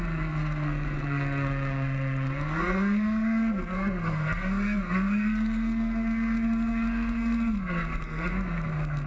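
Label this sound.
scooter engine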